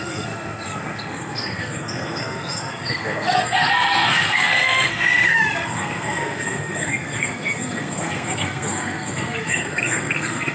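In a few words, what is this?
rooster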